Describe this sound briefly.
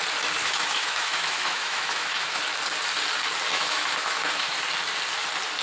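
Chopped taro leaves sizzling in hot mustard oil in a kadhai.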